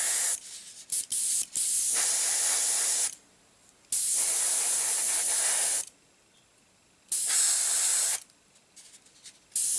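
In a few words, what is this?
airbrush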